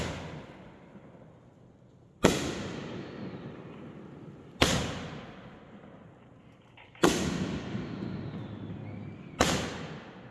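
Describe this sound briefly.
Raccoon "Poker Race" 9-shot 500-gram firework cake firing.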